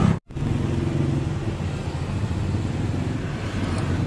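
A motor vehicle engine running steadily in the background as a low rumble, with a brief cut to silence about half a second in.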